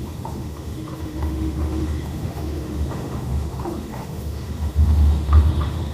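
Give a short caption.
Mathri dough pieces deep-frying in oil in a steel kadhai: faint bubbling and small scattered pops from the oil over a low steady rumble.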